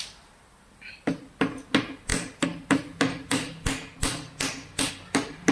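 Hammer tapping the small round cap over the countershaft bore into a Mahindra Bolero Camper gearbox housing, seating it. Two light taps, then a steady run of sharp strikes at about three a second from about a second in.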